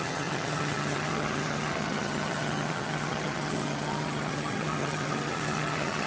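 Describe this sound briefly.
Diesel engines of Valtra tractors working under load on a silage pit, pushing and climbing the grass with buck-rakes, the engine note rising and falling slightly.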